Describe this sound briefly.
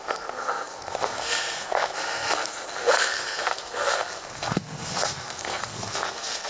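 A hiker's footsteps on a dirt and pine-needle forest trail at a steady walking pace.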